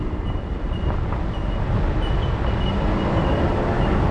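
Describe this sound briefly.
A vehicle driving along an unsealed dirt road, with steady low tyre-and-road rumble and rattling.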